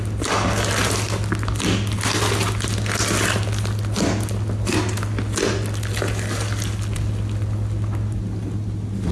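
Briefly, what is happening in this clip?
Green slime mixed with foam beads (floam) being squeezed, kneaded and stretched by hand, giving irregular bursts of crunching and squishing.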